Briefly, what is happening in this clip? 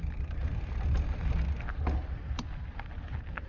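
Mountain bike riding over a rocky dirt trail: a steady low rumble of wind and motion on the camera microphone, with many sharp clicks and rattles from the tyres and bike over rocks.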